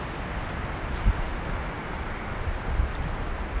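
Steady rushing noise of wind on the microphone, with a few low thumps.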